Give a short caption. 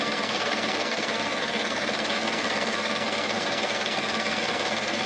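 Steady mechanical whirr of a Standard 8 cine projector running, picked up while the silent film was transferred to video.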